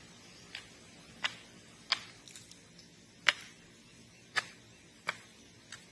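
A series of about eight sharp knocks or clicks at uneven intervals, roughly half a second to a second apart.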